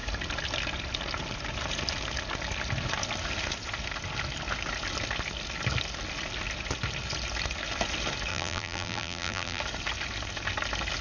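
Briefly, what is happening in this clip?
Battered perilla-leaf chicken pieces deep-frying in hot oil in a cast-iron cauldron (gamasot): a steady crackling sizzle.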